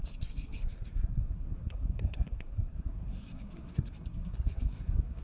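Wind rumbling on the microphone, with several runs of quick, sharp clicking scratches.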